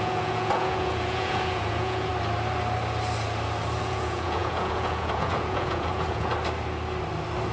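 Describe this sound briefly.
Diesel engines and hydraulics of a knuckleboom log loader and a CSI DL 4400 slasher saw running steadily: a constant low drone with a steady whine above it, broken by a few sharp knocks of logs being handled.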